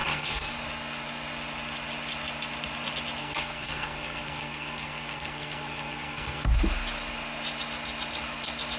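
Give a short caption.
Pencil scratching on a wooden board in short intermittent strokes as a curve is drawn, with soft knocks from handling the board.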